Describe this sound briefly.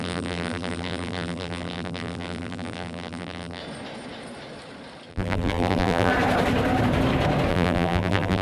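OO-gauge model trains running past on the layout's track: an even clatter of small wheels over the rail joints with the running of the locomotive motors, in three separate passes with abrupt changes between them.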